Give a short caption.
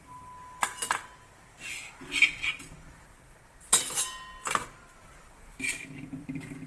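Fried fish steaks being lifted off a griddle and set into a stainless-steel tin: a string of separate clinks and knocks of metal on metal, a couple ringing briefly.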